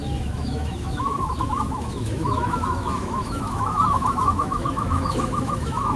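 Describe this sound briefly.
Many caged zebra doves cooing at once, their rapid trilled coos overlapping without a break, over a low background rumble.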